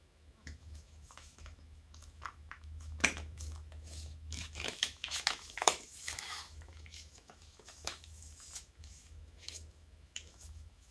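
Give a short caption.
Clear slime squeezed out of a plastic piping bag: the bag crinkles while the slime gives sticky crackles and small clicking pops.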